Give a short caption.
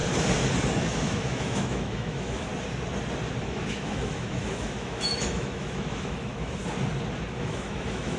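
Bombardier T1 subway train running at speed, heard from inside the car: steady wheel-on-rail noise under a constant motor hum.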